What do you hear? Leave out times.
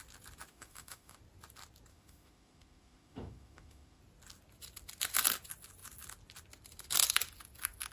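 Senegal parrot crunching a prawn cracker in its beak.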